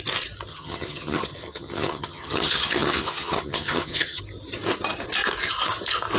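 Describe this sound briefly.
Close-miked biting and chewing of refrozen soft ice: a dense, irregular run of crisp crunches and crackles.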